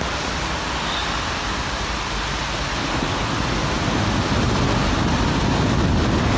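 Distant thunder rumbling, a low rumble that builds and grows louder from about halfway through, over a steady hiss of wind.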